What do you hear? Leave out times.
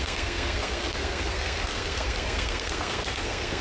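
Light rain falling on the leaves of woodland trees and bushes, with many scattered drop ticks over an even hiss, and a steady low rumble underneath.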